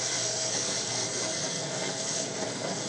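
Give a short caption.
Steady drone of a boat's engines under way, with rushing wind and water, unbroken and even in level.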